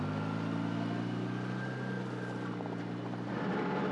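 Polaris Ranger 6x6 side-by-side's engine running steadily, getting louder about three and a half seconds in.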